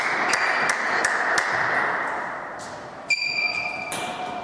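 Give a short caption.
Table tennis balls clicking off bats and tables.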